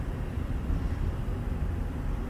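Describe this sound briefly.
Gusty wind buffeting the microphone with a steady low rumble, over the faint, distant whine of the Rambler RS flying wing's electric motor and propeller in flight.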